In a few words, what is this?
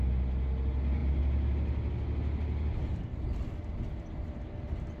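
bus engine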